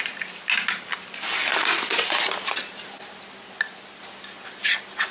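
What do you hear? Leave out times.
Chunky plastic toy building pieces clicking lightly as they are handled, with short crinkly noises of a leaf sticker being peeled from its sheet and pressed on.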